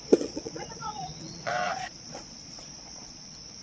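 Steady high-pitched drone of insects in the forest, with a short faint call about one and a half seconds in.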